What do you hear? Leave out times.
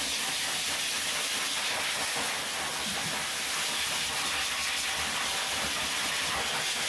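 Dog grooming blow dryer running steadily, a loud, even rush of air drying the dog's coat.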